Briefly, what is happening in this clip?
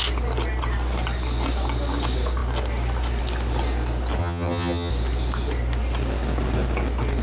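A person chewing a crunchy hard-shell taco with the mouth, with many small crunches and clicks scattered throughout.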